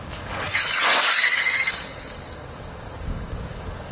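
Firework fountain spraying sparks with a low hiss; about half a second in, a loud shrill whistle starts, dips slightly in pitch, holds steady for just over a second, then cuts off.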